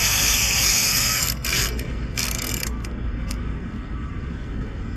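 Spinning reel's drag buzzing as a hooked fish pulls line off: one continuous run of about a second and a half, then two short bursts.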